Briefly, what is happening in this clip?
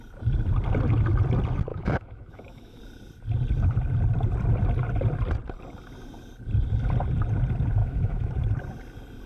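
A scuba diver breathing through a regulator underwater.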